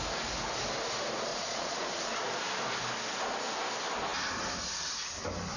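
Loud steady hiss of a pressure sprayer jetting cleaning foam into an emptied fuel tank.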